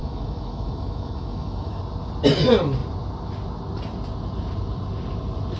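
A man coughs once, short and loud, about two and a half seconds in, over a faint steady low hum.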